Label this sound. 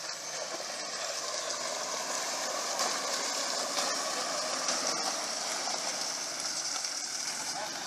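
car engine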